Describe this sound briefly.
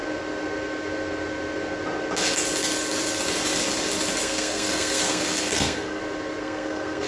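Steady machine hum of several held tones.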